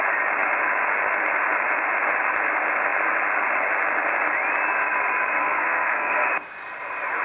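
Radio receiver static, a steady hiss with no signal, played through a Yaesu SP-2000 external speaker and cut off sharply in the treble, with a faint steady whistle under it. About six and a half seconds in the hiss suddenly drops, then swells back up.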